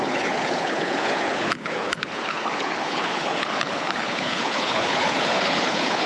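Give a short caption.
Sea surf washing onto the beach, a steady rush of breaking waves.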